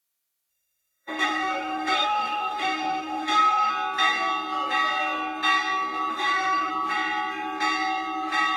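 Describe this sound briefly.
Temple bells rung without pause during a Hindu aarti.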